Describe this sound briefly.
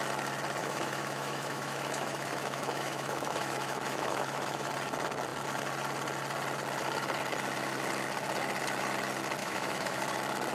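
FOX V4 ultralight aircraft's engine and propeller running steadily at low power, idling while it rolls along the runway.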